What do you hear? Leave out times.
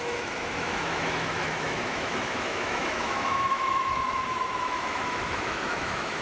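Long freight train of lorry trailers on flat wagons passing close at speed: a steady rush and rumble of wagon wheels on the rails, with a few brief wheel squeals.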